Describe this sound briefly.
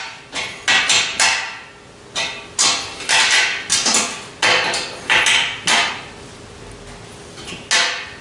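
Steel bolts, nuts and washers clinking and clattering against a steel angle bracket as they are fitted by hand, in irregular clusters of sharp metal clicks with short pauses.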